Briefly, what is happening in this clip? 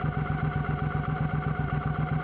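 Triumph Speedmaster's parallel-twin engine idling steadily at a stop.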